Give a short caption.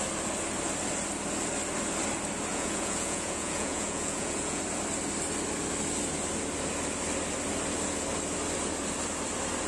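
Prachi tractor-driven paddy thresher running steadily under load as paddy sheaves are fed in, its threshing drum and the tractor engine making a loud, even mechanical drone.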